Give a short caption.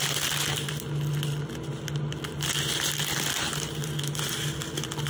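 Small plastic zip-lock bags of diamond painting drills crinkling in intermittent bursts as they are handled and turned over. A steady low hum runs underneath.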